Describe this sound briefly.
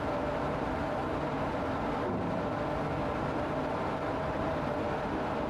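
Research ship's machinery running: a steady, loud mechanical drone with a constant hum.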